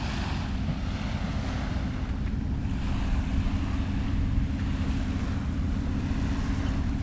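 Surf washing onto the beach in slow swells, over a low steady rumble.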